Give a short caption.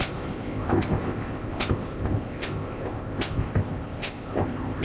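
GWR 4200 Class 2-8-0T steam tank engine running slowly.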